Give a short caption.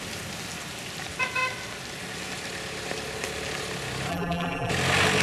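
Local service bus running.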